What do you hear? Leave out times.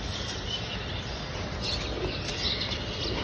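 Outdoor ambience: a steady low background rumble with faint bird chirps here and there.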